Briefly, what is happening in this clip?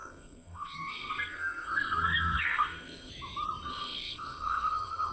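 A chorus of birds chirping and calling, many short overlapping phrases without a break, over a steady high hiss.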